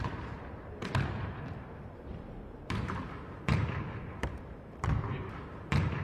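Basketballs bouncing on a hardwood gym floor, single echoing bounces about a second apart that fade out near the end.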